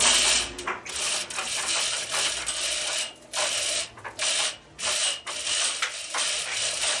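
A metal ratcheting mechanism clicking and rattling in short repeated strokes, about one to two a second with brief pauses between them.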